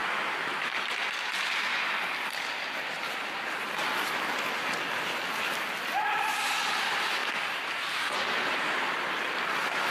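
Ice hockey skates scraping across the ice with sharp clacks of sticks on the ice and puck, in an arena's echo. A brief shout cuts in a little past the middle.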